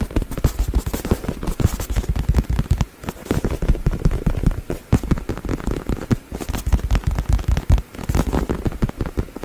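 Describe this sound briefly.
Fingers tapping and scratching rapidly on a faux-leather neck pillow held right up against the microphone. The result is a dense, unbroken run of soft, dull taps.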